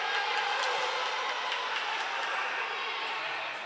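Steady background noise of a futsal crowd and hall, an even rushing murmur with no single event standing out.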